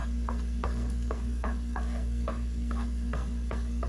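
Wooden spoon stirring minced garlic in oil in a nonstick wok, knocking and scraping against the pan in sharp, uneven clicks about three times a second.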